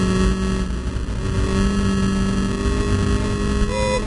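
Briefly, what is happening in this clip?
Volkswagen Scirocco Cup race car at speed, heard from inside the cabin: the engine runs steadily under load over heavy, rough road and wind roar.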